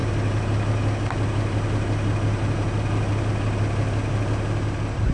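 Boat engine idling with a steady low hum, and a single short click about a second in.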